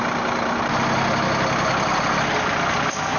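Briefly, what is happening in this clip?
A Renault coach's diesel engine running steadily close by.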